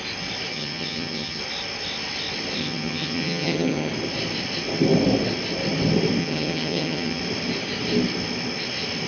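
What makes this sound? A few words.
thunder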